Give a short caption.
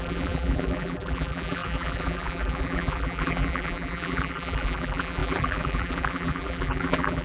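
Motorcycle riding along a rough dirt track, wind buffeting the microphone over the bike's running noise.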